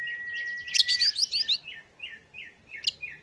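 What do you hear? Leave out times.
Oriental magpie-robin singing.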